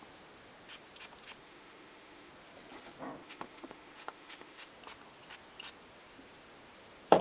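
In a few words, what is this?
clicks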